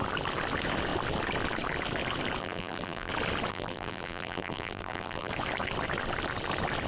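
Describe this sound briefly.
A large iron wok of yak rib stew boiling hard on high heat: thick red broth bubbling and popping densely and without a break.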